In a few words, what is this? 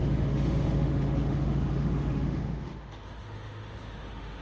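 combine harvester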